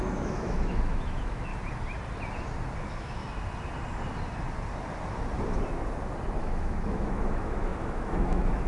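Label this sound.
traffic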